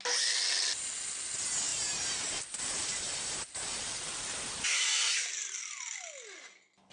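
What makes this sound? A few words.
angle grinder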